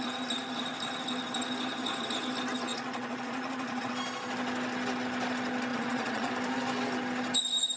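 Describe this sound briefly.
Metal lathe running with a steady hum while a single-point tool cuts an internal thread in the bore of a heavy truck wheel hub.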